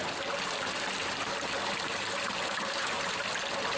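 Water running steadily from a village fountain's spout into its basin.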